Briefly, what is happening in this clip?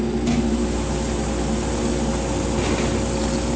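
Exeter Engineering AccuVision 360 potato grader running: its roller conveyor gives a steady mechanical hum with several held tones. A few faint clicks are scattered through it.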